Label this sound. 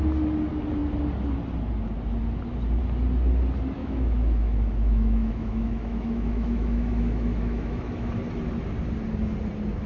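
vehicle engine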